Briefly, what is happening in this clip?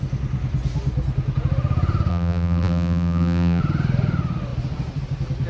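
An engine running steadily nearby, a low, fast, even pulse that carries through the whole stretch, with faint voices behind it.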